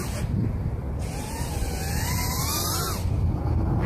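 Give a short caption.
KingKong/LDARC 110GT mini FPV racing quadcopter's brushless motors whining, the pitch rising and falling in three swells as the throttle changes, over a steady low rumble.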